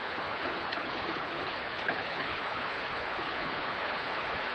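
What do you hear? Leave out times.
A steady hiss that grows slightly louder.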